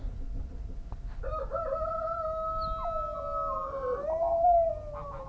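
A long, drawn-out animal call starting about a quarter of the way in, held at one pitch for a couple of seconds, then wavering down and up before dying away near the end.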